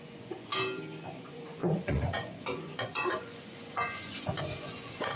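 Metal kitchenware clinking and knocking: steel dishes handled and a long steel spatula stirring potato pieces in an aluminium kadai, a dozen or so separate clinks with short ringing and one heavier knock about two seconds in.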